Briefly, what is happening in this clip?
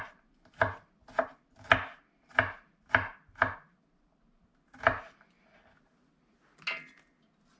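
Kitchen knife chopping garlic cloves on a wooden cutting board.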